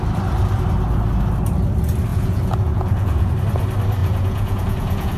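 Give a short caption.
Steady engine and road noise of a route bus, heard from inside the cabin, with a steady hum running through it.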